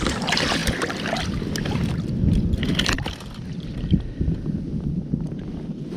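Water splashing and sloshing as a steelhead thrashes inside a rubber-mesh landing net held in the river, with sharper splashes at the start and about three seconds in.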